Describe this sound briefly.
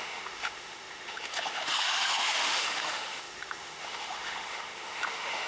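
Water splashing and churning at the surface as a fish school scatters from attacking blacktip reef sharks.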